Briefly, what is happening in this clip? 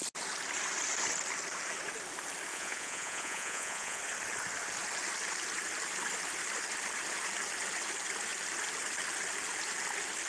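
Water pouring steadily from a forest spring's pipe spout onto the stones below, a continuous rushing splash.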